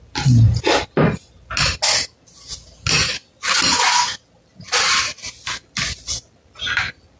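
Hands handling laptop parts: an irregular string of short clinks, taps and scrapes as a 2.5-inch SATA SSD is pressed into place in the laptop's drive bay and other parts are moved aside.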